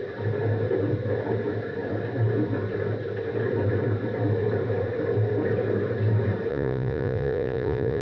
heating at work, sound of water flow within tubes
(Sony PCM D50, DIY contact mics)
Beselich, Germany, July 2017